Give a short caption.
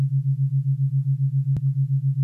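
Binaural-beat tone.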